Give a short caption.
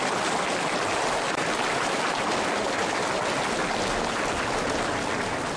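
Studio audience applauding, a dense crackle of many hands clapping that slowly dies away.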